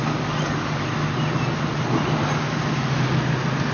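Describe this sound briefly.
A motor running steadily with a low, constant hum under a general outdoor rush of noise.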